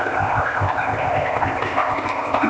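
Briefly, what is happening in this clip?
Small stream's white water tumbling over rocks in a steady, loud rush, with splashing from hands working in the current.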